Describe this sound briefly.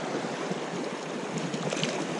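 River rapids running over stones, giving a steady rush of water.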